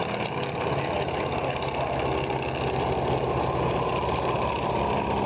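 Engine of a Fokker Dr.I triplane flying overhead, a steady drone whose pitch eases down near the end.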